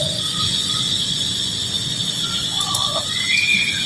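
Steady high-pitched insect drone, with scattered short animal chirps and a brief rising squeal about three and a half seconds in.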